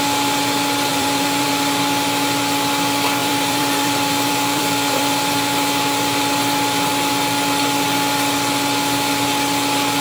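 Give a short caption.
Steady hiss of a TIG welding arc laying a root pass on carbon steel pipe with laywire filler, with two steady humming tones underneath.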